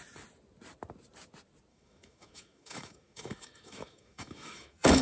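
Footsteps crunching in snow, then about five seconds in a loud thud as a firewood log is dropped into a sled already loaded with logs.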